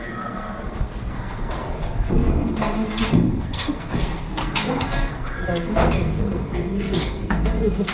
former nuclear missile silos, Lithuania
Cold War Museum. in the nuclear missile silos